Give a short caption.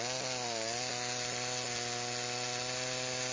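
Homelite two-stroke chainsaw cutting through a firewood log, its engine pitch sagging under load and picking back up several times as it bites into the wood.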